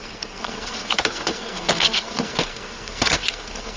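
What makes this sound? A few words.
insect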